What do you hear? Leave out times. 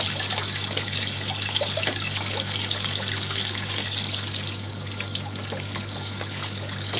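Water trickling and hissing from a leaking PVC ball valve fitted on a pressurised pond bottom-drain purge pipe; the leak is a sign of a badly seated O-ring.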